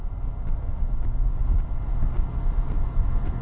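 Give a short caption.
Wind buffeting an outdoor microphone: an uneven low rumble.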